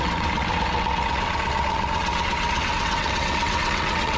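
Rebuilt Ford 7.3 Powerstroke turbodiesel V8 running steadily on an engine hoist during its test start, with a steady high-pitched tone over the engine's rumble.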